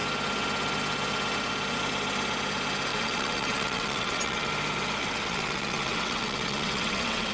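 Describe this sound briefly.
1986 John Deere 4450's six-cylinder turbo diesel engine idling steadily.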